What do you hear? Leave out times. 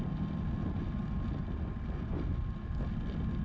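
Wind rushing over a GoPro HERO7's microphone on a fast downhill bicycle ride: a loud, steady low rumble and rush.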